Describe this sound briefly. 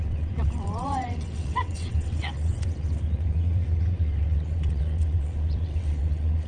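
A steady low rumble.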